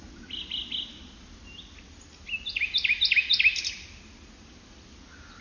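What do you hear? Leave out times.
Nightingale singing.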